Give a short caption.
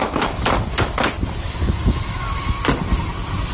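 Police gunfire.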